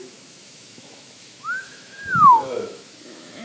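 A single whistled note, rising and holding, then gliding down, with a loud blow or bump on the microphone as it falls.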